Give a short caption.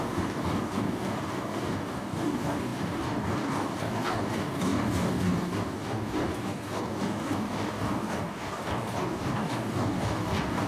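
Komatsu BR380JG-1 mobile crusher running under load, with its turbo diesel engine and machinery making a steady loud noise. Rock rattles and knocks continuously as it passes through the vibrating grizzly feeder and the crusher.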